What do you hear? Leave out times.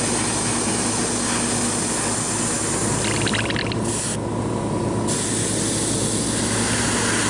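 Airbrush spraying acrylic paint onto a miniature: a steady hiss of air and paint, stopping briefly a few times.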